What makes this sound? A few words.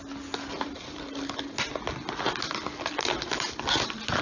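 plastic bag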